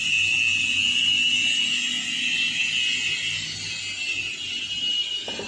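Multi-blade circular saw machine ripping wood: the blades give a steady high-pitched whine with a hiss of cutting, over a low motor hum that fades about two and a half seconds in. A short knock sounds near the end.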